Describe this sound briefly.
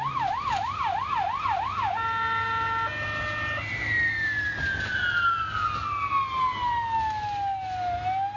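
Hungarian ambulance siren heard from inside the vehicle.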